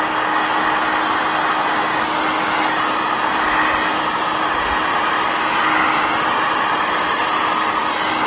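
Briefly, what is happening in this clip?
Black+Decker heat gun running steadily, a rush of hot air with a constant hum, played over wet epoxy resin.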